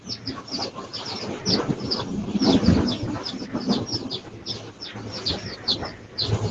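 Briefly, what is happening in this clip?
Red junglefowl clucking and calling.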